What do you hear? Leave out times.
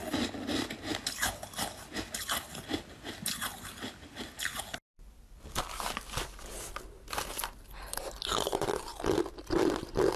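Close-miked crunching of ice being bitten and chewed in the mouth, many sharp crunches in quick succession.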